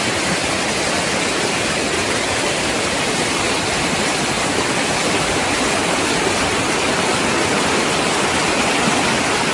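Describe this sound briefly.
Fast river water rushing over rocks.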